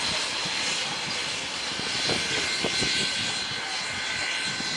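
NZR Ja-class 4-8-2 steam locomotive pulling its train away at low speed: a steady rumble with a few uneven exhaust beats.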